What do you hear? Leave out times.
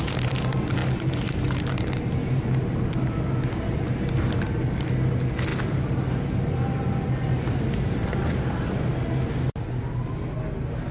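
Wire shopping cart rolling over a tiled store floor.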